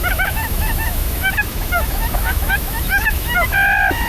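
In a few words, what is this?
quail call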